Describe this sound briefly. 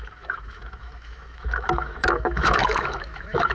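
Water sloshing and splashing around a speargun-mounted camera held at the surface as a spearfisher moves through shallow sea water.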